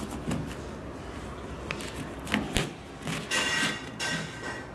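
A knife cutting the packing tape on a cardboard parcel: a few sharp clicks, then scraping and rasping of tape and cardboard about two-thirds of the way through.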